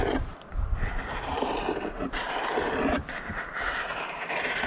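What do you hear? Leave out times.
A chef's knife slicing a halibut fillet into strips on a bamboo cutting board, with soft scraping strokes and a few light knocks of the blade on the board.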